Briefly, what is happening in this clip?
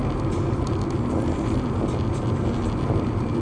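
Steady road noise inside a car cruising at highway speed: tyres on the road surface and the engine's low hum.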